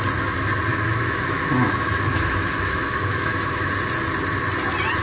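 Steady low mechanical rumble, even throughout.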